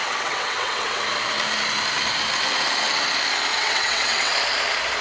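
Model train running on its track: two model electric locomotives' motors and the wheels of the locomotives and coaches rolling on the rails make a steady rushing hum. It grows a little louder about three and a half seconds in as the locomotives pass closest.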